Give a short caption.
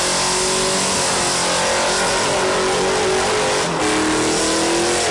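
Holden Commodore SV8's V8 engine held at high revs through a burnout, very loud.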